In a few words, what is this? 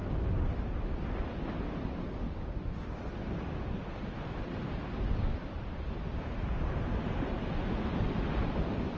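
ocean waves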